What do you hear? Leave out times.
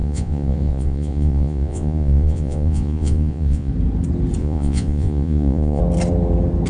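Pages of a hardcover book being fanned and flipped, a quick irregular string of paper flicks and snaps, over a low steady hum.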